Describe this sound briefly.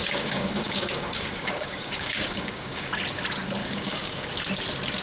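Kitchen tap running into a sink as stainless steel oil containers and lids are rinsed by hand, the water splashing off them, with scattered sharp clicks.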